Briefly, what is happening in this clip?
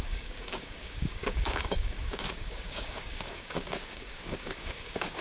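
Scattered small clicks and knocks at irregular intervals, over a low rumble.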